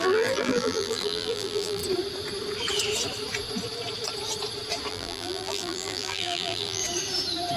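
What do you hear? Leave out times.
Electric motor of an RC4WD Gelande II scale crawler whining as the truck drives.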